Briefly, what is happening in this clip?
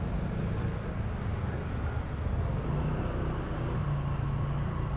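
Road traffic: vehicle engines running close by with a steady low hum over road noise.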